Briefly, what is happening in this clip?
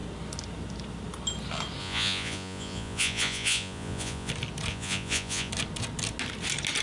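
Scattered clicks and metallic clinks of a small screwdriver backing out laptop hinge screws, and of the loose screws and metal display hinges being handled and set down on the plastic back cover.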